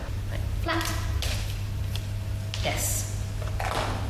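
A woman's voice speaking a few brief, quiet words, over a steady low hum, with a few light taps.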